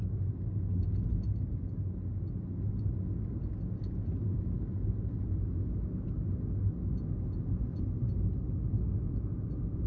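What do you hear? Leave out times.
Steady low rumble of a car driving along a paved road, engine and tyre noise.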